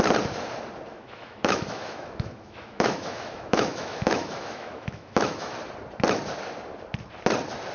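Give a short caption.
The Icon 209-shot compound firework cake firing a steady barrage.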